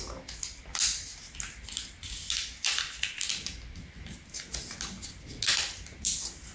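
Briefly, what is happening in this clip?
Sheet of origami paper rustling and crackling as it is folded and creased by hand: many short crisp crinkles.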